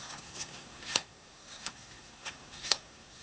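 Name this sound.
playing cards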